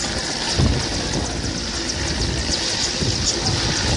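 Mil Mi-8-family military transport helicopter running on the ground at lift-off power: a steady rush of turbine and rotor noise with a faint, even rotor chop, just before it lifts off.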